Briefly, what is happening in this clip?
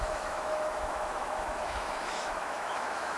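Approaching diesel train: its rail and wheel noise grows steadily louder.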